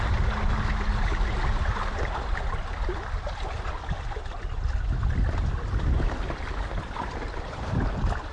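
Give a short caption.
Water rushing and splashing along the hulls of an inflatable catamaran under sail, with wind rumbling on the microphone.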